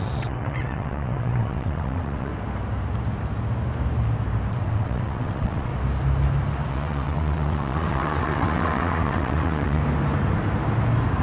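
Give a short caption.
Steady outdoor rumble of road traffic.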